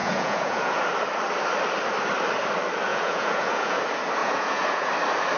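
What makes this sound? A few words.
steam train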